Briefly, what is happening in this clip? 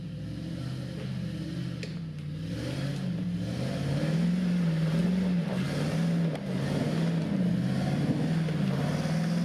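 Jeep Wrangler on 35-inch tires climbing a steep dirt hill, its engine revving hard and repeatedly, the pitch rising and falling over and over under heavy load.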